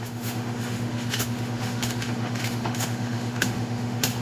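A ladle working napa cabbage down into a stainless steel pot of simmering pork soup: scattered soft clicks and taps against the pot, over a steady low hum.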